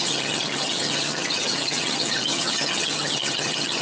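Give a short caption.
Aquarium water trickling steadily, with many small scattered drips and splashes.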